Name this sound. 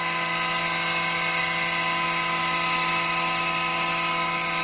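jointer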